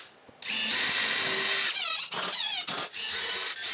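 Cordless DeWalt drill/driver running under load as it drives a long exterior screw into pressure-treated 4x4 lumber. It starts with a brief spurt, then a steady run of over a second, then shorter, uneven bursts with squealing high pitches toward the end.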